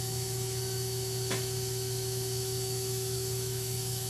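Steady electrical mains hum, unchanging in pitch, with a single sharp click about one and a half seconds in.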